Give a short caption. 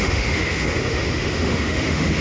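Sea surf breaking and washing up a sandy beach, a steady wash of noise, with wind rumbling on the microphone.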